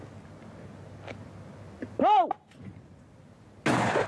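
Shouted "Pull!" about two seconds in, then a single shotgun shot at a clay target near the end, sharp and loud with a short ringing tail.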